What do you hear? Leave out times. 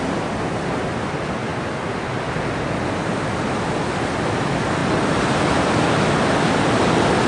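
Ocean surf washing in and out among the pier pilings, a continuous rush of water.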